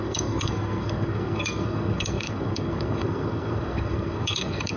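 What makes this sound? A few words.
lathe tool holder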